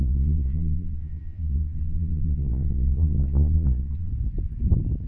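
Wind buffeting the microphone beside open water: a loud, gusting low rumble with scattered knocks.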